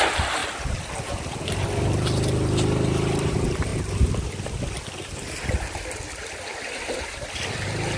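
A thrown cast net lands on the water with a brief splashing rush. About two seconds later a low, steady hum rises over the wind and water noise for a couple of seconds, then fades.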